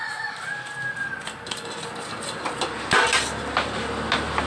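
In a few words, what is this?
rooster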